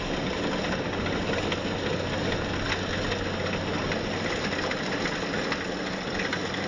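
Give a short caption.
Kubota DC-70 combine harvester's diesel engine running steadily as the machine cuts rice.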